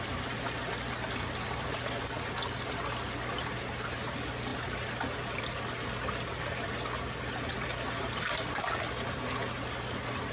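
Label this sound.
running water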